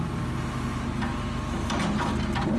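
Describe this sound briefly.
Deere 75D compact excavator's diesel engine running steadily while the boom, arm and bucket are worked and the upper structure swings, with a few sharp knocks.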